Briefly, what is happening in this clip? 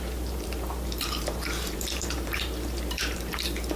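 Close-up wet eating sounds.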